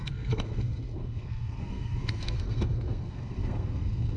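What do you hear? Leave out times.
Mountain bike rolling fast over leaf-covered dirt singletrack, heard through a handlebar-mounted camera: a heavy, steady low rumble of wind buffeting the microphone, with the rattle and crunch of the tyres on the trail and a few sharp knocks from bumps.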